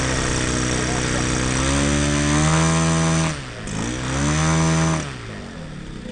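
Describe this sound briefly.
Piston engine of a large-scale RC model Soviet WWII fighter running on the ground: a steady idle.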